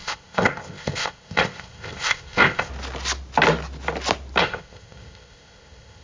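A deck of gold-foil tarot cards being shuffled by hand, overhand style, the cards slapping and rustling in short bursts about once a second until they stop a little past four and a half seconds in.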